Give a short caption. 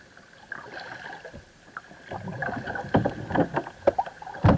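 Water slapping and gurgling against a fishing kayak's hull, under a steady faint high whine.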